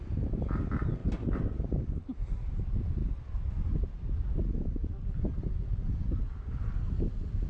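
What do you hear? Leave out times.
Wind buffeting the microphone outdoors, a heavy steady rumble, with people talking indistinctly now and then.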